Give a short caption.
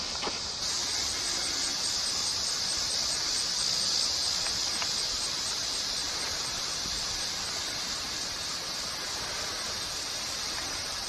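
Steady, high-pitched chorus of insects droning without a break, with a few faint clicks.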